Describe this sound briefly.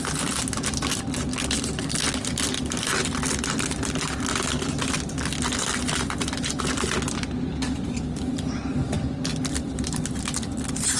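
Foil Panini Prizm basketball card packs being handled and torn open.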